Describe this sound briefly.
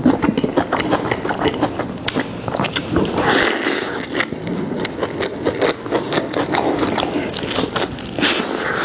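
Close-up crunchy chewing of a mouthful of Peking duck rolled with raw napa cabbage (Qianlong cabbage), crisp cabbage crackling between the teeth in quick irregular crunches.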